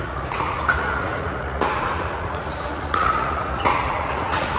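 Pickleball paddles striking a plastic ball: about six sharp, ringing pocks roughly a second apart, over a steady low hum.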